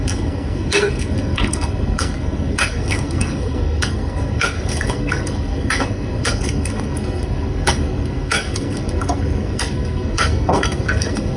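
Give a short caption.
Eggs being cracked one after another against the rim of a large metal tin can.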